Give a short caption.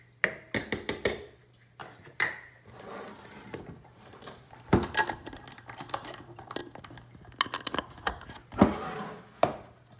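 Intermittent knocks, clinks and scrapes from a glass French press carafe and a metal measuring scoop being handled and set down on a kitchen counter.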